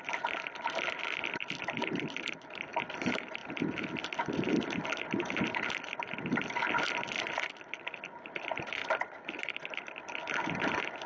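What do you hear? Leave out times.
Bicycle rolling over a gravel and dirt trail, picked up through a handlebar-mounted camera: steady tyre crunch with many irregular rattling knocks from the bike and the mount.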